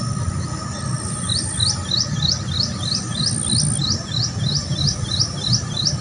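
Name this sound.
bird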